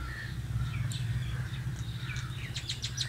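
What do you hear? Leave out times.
Birds chirping here and there, with a steady low hum underneath.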